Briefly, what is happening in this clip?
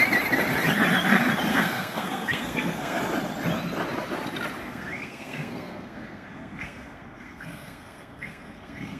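Three Traxxas X-Maxx 8S electric RC monster trucks driving in slushy snow: their brushless motors whine as they speed up and back off, with tyres churning through the snow.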